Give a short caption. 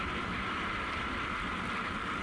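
Honda CRF250L single-cylinder four-stroke running at a steady cruising speed on asphalt, its engine drone mixed with wind and road noise as picked up by an onboard action camera, with a constant high whine over it.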